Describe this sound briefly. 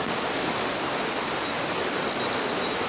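Budgerigars chirping faintly over a steady hiss.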